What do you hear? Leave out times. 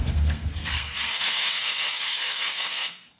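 A low, steady hum with a couple of clicks.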